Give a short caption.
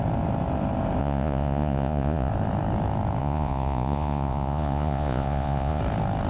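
Tillotson 225 cc single-cylinder engine of a TrailMaster Hurricane MB200X minibike, running hard at steady high revs while riding along. Its pitch sags slightly a few times and picks back up.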